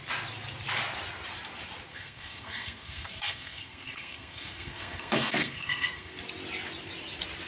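A spoon and shells clinking against a plate during eating: two sharp clicks, about three and a half and five and a half seconds in, the second the loudest, among faint scrapes and handling.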